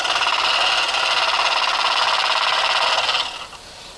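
Scroll saw's fine blade running up and down through a cherry hardwood board at a slow speed setting, a rapid, even rhythm of cutting strokes. It stops abruptly near the end.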